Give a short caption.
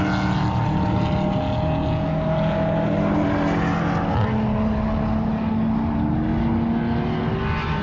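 Race car engines at high revs on the circuit, loud and continuous, the pitch climbing through each gear and dropping at the shifts as cars pass one after another.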